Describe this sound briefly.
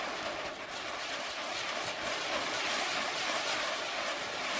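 Three anar fountain firecrackers burning on the blades of a table fan, a loud steady hiss of spraying sparks.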